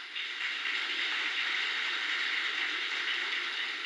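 An audience applauding: many hands clapping together in a steady, even clatter that builds up over the first half second.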